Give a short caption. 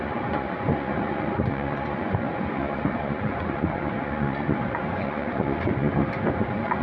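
A loud, steady roar of kitchen noise with a faint steady hum. Over it come light, irregular knocks and clatter of a wooden rolling pin rolling out dough rounds on a marble slab.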